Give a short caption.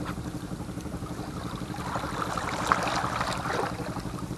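A steady, low engine drone from a boat, with wind and water noise on the microphone.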